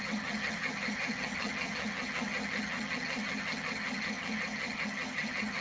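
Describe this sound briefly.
1984 Chevrolet C20's 6.2-litre V8 diesel idling steadily.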